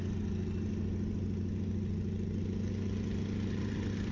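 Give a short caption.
Stearman biplane's radial engine running steadily in flight, a constant drone heard from the open cockpit with wind rushing over it.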